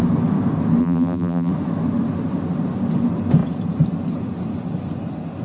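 Engine and road noise inside a manual MINI Cooper's cabin while driving, a steady low hum that slowly fades toward the end, with two short knocks a little past the middle.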